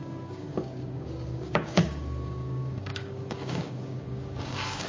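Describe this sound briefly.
Light plastic clicks and taps as 3D-printed PLA clock parts, a white dial and a black frame, are pressed and fitted together on a wooden desk.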